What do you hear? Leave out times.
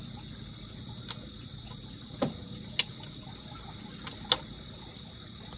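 A steady, high-pitched chorus of night insects.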